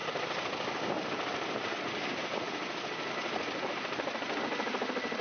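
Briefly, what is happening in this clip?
Kamov coaxial-rotor helicopter running, its twin turbine engines and stacked rotors lifting it off the pad and climbing with a long line slung beneath.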